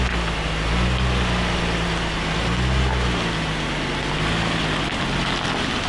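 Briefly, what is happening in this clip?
Range Rover Velar's engine rising and falling in pitch as the throttle is worked over rough ground, with tyres crunching over loose stones and splashing through wet gravel.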